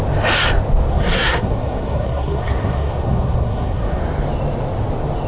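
A horse blowing out through its nostrils: two short breathy snorts about half a second in, under a second apart, over a faint low rumble.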